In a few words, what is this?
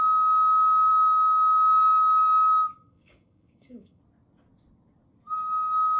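recorder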